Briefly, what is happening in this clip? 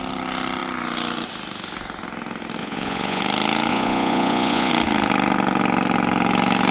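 Kolm 155 engine of a large CARF Spitfire RC model airplane, its pitch rising and falling as the plane flies in.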